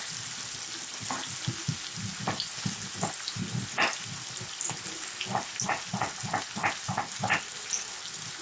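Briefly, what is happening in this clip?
Sliced onion frying in hot oil in a pan.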